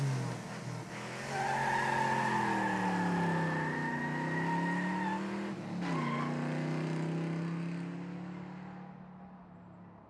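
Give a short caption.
Car engine revving.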